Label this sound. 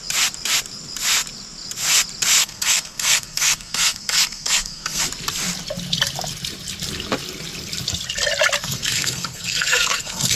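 spray bottle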